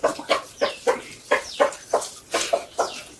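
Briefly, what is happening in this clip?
Two people eating rice and egg bhurji by hand from steel plates: rapid, irregular chewing and lip-smacking, with fingers scooping and scraping the rice on the plates.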